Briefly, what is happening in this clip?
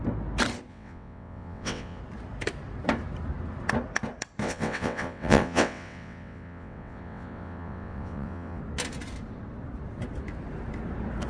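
Hammer knocking on metal parts of a rice transplanter's planting arm: scattered single knocks and short clusters.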